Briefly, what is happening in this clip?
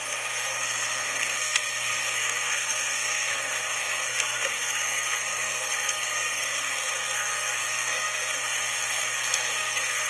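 Magic Bullet blender motor running steadily, blending soaked almonds, dates and water into almond milk.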